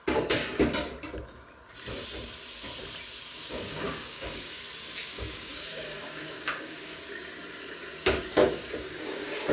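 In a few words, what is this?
kitchen sink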